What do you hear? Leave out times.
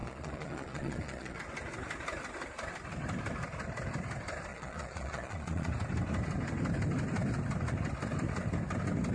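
An HMT 2511 tractor's two-cylinder diesel engine idling steadily with a rapid, even knock.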